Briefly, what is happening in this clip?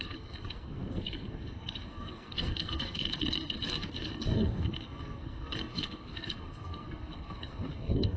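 Bicycle rolling over cobblestones.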